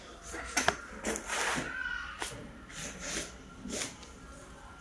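Scattered light clicks and knocks of handling at a workshop bench, the sharpest a little under a second in, with a brief rustle and a short squeak about two seconds in.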